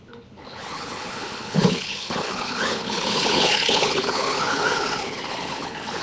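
Losi LMT radio-controlled monster trucks launching off the start and racing on dirt: electric motors whining and tyres churning through loose dirt, with a sharp thump about two seconds in.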